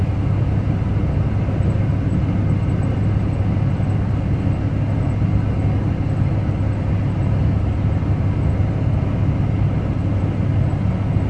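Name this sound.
engine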